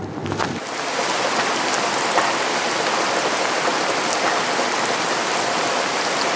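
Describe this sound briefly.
Water pouring down a stone garden cascade into a pool, a steady rushing.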